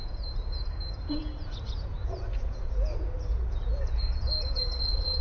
Teofila Mateckiego, Poznan - spring bird activity
bird communication on a back road. (roland r-07)